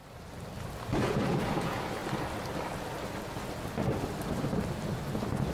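Heavy rain fading in, with a loud clap of thunder about a second in and smaller rumbles near four and five seconds.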